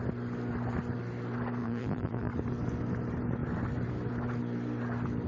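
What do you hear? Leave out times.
Steady drone of a sportfishing boat's engine running at a constant speed.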